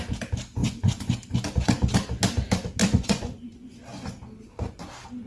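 Wire whisk beating thick handesh batter of rice flour and jaggery in a metal saucepan, in quick rhythmic strokes of about five a second that clatter against the pot. The beating eases off a little past halfway and picks up again near the end.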